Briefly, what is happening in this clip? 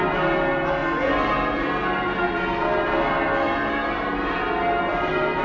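Ring of ten church bells in D flat, cast in 1892 by John Taylor & Co (tenor 38 cwt), rung full-circle by a band of ringers pulling ropes, the bells striking one after another in a steady, unbroken sequence.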